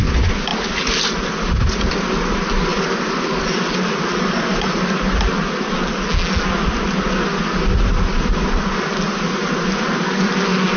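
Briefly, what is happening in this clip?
A swarm of foraging honeybees buzzing steadily on globe thistle flowers, a continuous hum. A few low thumps sound on the microphone.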